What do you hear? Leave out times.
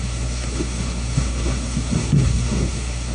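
Small handling noises while hand-stitching twine through burlap.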